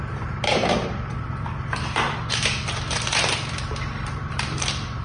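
Short clicks and clatter of plastic and metal being handled, as power plugs are pushed into a wall socket and the printer's conveyor frame is touched. There are a few separate knocks, the loudest about half a second in, over a steady low hum.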